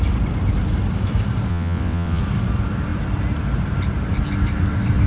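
Steady low outdoor rumble with a continuous low hum, and faint bird chirps now and then.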